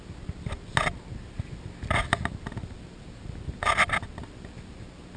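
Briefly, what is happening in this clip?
Handling noise on a hand-carried GoPro action camera.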